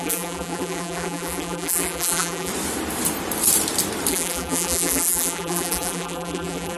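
Light plastic crinkling and a series of short sharp clicks, the loudest about one and a half seconds in, as a plastic piping bag of caramel is handled and its tip cut, over a steady background hiss.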